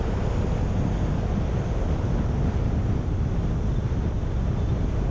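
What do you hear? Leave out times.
A car driving along: steady road and wind noise, heaviest at the low end and unbroken throughout.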